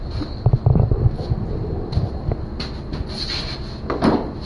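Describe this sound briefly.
Clatter of bicycle parts and tools being handled during assembly.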